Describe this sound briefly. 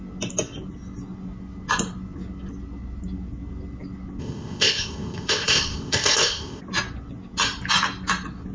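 Metal spoon clinking and scraping on a plate as food is scooped up.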